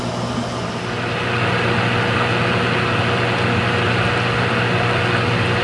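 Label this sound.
aquarium equipment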